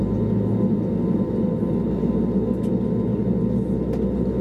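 Airbus A320neo cabin noise over the wing with the engines at low taxi power: a steady hum and low rumble. There is a faint click about four seconds in.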